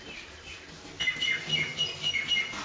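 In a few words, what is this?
bird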